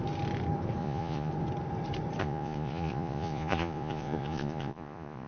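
Lexus ES 300h hybrid sedan driving slowly, heard from inside the cabin: a steady hum of road noise under a thin, steady whine, with a few faint clicks. The sound drops away abruptly near the end.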